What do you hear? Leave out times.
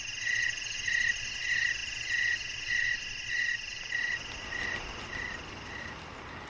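Night chorus of calling animals, crickets and other insects.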